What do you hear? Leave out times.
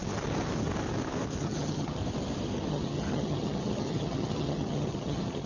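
Wind buffeting the microphone: a loud, steady, unbroken rush with strong rumble.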